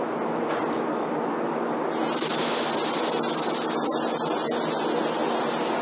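Korail 1000-series electric train hissing loudly with escaping compressed air from about two seconds in, over the steady hum and rumble of the train, as it begins to pull away. The hiss fades slowly.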